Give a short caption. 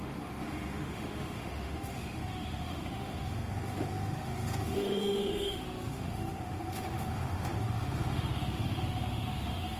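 Road traffic: engines running steadily, with car and motorbike horns tooting again and again.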